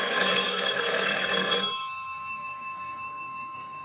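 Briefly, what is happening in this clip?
Stromberg-Carlson wall crank telephone's original twin bell gongs ringing, driven by a ring cycle from a telephone line analyzer.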